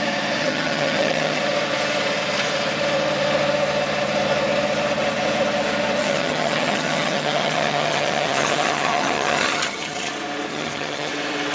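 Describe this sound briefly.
Mini crawler tractor's two-cylinder 954 cc diesel engine running under load while it drives a Zanon TML 115 flail mower, which shreds grass and brush with a steady whirring hum.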